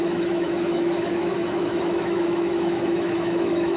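Steady mechanical hum holding one constant tone over a low, even background rush.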